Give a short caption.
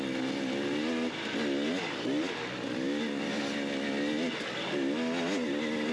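Dirt bike engine riding off-road, its pitch rising and falling over and over as the throttle is opened and closed and gears change.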